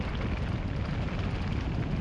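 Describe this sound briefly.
Mountain bike riding fast down a dirt forest trail: a steady rush of wind on the camera microphone, with the tyres running over dirt and stones and the bike rattling and clicking over the bumps.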